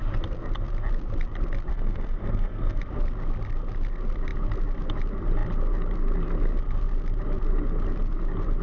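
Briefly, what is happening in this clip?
Steady, loud wind rumble on a cyclist's camera microphone, mixed with the road noise of lorries passing close by.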